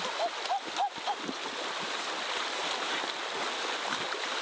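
Splashing in a shallow, fast-flowing river as a man runs in and throws himself into the water, over the steady rush of the current.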